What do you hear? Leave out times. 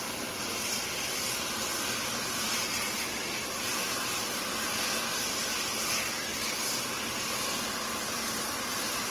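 Steam locomotive standing at a platform with steam hissing steadily.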